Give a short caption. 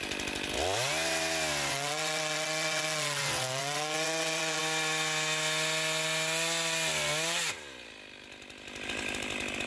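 Stihl 500i fuel-injected two-stroke chainsaw running and bucking a log.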